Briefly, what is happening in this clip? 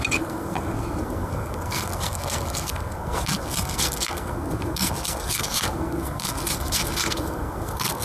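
Hands handling and cutting food on a metal cooking-pot lid: irregular crinkling, tearing and crackling of wrapping.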